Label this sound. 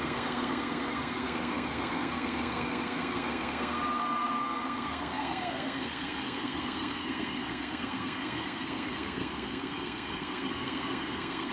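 jet engine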